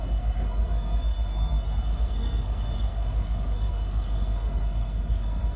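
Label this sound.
freight train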